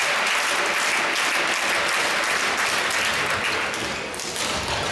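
Crowd applauding, the clapping fading away toward the end.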